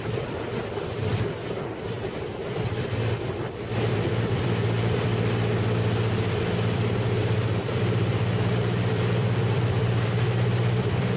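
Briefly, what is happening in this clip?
Powerboat engine running at speed with a steady drone, over rushing water from the boat's wake and wind buffeting the microphone.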